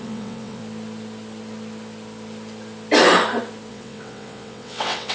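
A man coughs once, loudly and briefly, about two and a half seconds in, and a second, quieter cough or throat-clear follows about two seconds later. Both sit over a steady low electrical hum.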